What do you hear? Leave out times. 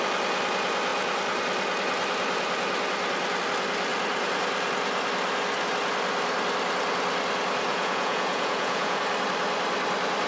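Heidelberg Mercury web offset newspaper press running in production: a loud, steady mechanical din from the printing towers and folder, with several steady hums and whines held through it.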